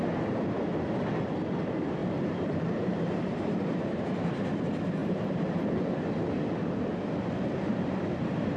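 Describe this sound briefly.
Container wagons of a freight train rolling past, a steady rumble of steel wheels on the rails.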